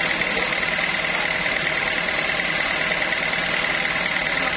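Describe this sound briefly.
Band sawmill running with no cut under way: its drive and free-running blade make a constant machine hum with a steady high whine that holds one pitch throughout.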